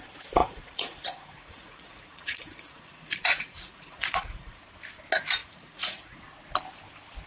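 Hands kneading soft, oiled bhatura dough in a steel bowl: irregular squishes and slaps of the dough with light metallic clinks against the bowl, about ten short sharp taps spread unevenly.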